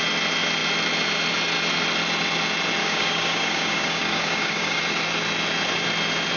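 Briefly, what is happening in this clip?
Helicopter engine and rotor running steadily, heard from inside the cabin, with a constant high whine over a dense rushing noise.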